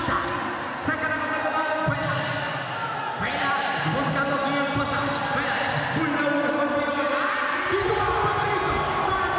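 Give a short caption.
Basketball dribbled on a hardwood gym floor under loud, continuous voices that fill the hall.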